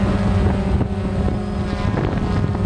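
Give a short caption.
DJI Phantom quadcopter's four propellers and motors running in flight, heard close up from the camera it carries: a loud, steady buzzing whose pitch wavers up and down as the motors change speed to manoeuvre.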